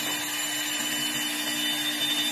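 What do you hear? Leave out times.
CNC wood lathe turning a wooden pool cue blank, its cutter taking wood off.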